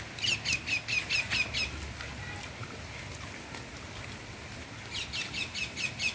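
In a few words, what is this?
bird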